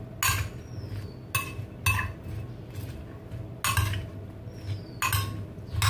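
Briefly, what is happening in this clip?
Metal cutlery clinking against a bowl while tossing a cucumber and onion salad: about a dozen irregular clinks.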